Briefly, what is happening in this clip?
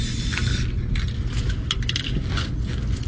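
Aerosol spray paint can and stencil handling.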